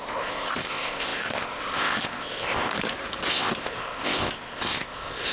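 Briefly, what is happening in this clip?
Alpine snowboard carving through a slalom course.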